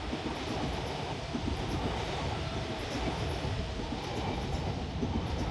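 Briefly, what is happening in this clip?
Seoul Subway Line 3 electric train passing close by.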